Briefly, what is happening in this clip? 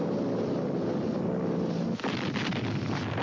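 Steady engine drone of armoured river boats under way.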